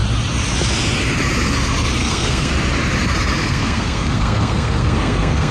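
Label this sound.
vehicle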